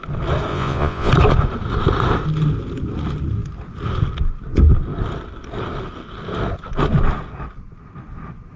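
Handling noise from a body-worn camera: clothing rustle and scraping as it rubs against a jacket, with three louder knocks, about one and a half, five and seven seconds in.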